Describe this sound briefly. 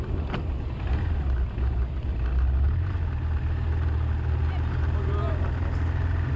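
Motorcycle engine running steadily under way on a dirt road.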